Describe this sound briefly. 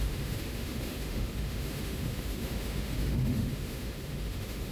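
Heavy rain beating steadily on a car's roof and windshield, heard from inside the moving car, over a low rumble of road and engine noise.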